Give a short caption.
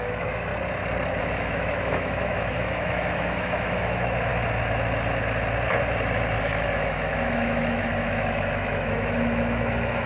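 Caterpillar 312B hydraulic excavator's diesel engine running steadily as the machine moves on its tracks.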